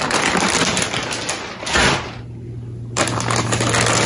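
Clear plastic parts bags crinkling and rustling as they are handled in a cardboard box, with a soft thump about two seconds in, a brief lull, then more rustling.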